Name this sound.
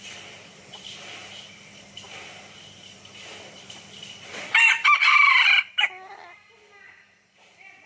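junglefowl rooster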